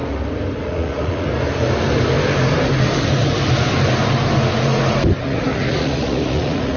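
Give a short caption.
A pack of dirt late model race cars at speed on a dirt oval, their V8 engines running together in a loud, continuous drone that swells as the cars pass.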